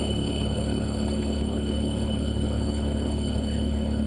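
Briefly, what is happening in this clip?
Swift Lite-E motorglider's propeller and motor running steadily at full power, a constant drone with several steady tones, mixed with rushing wind, as it climbs out low over the ground.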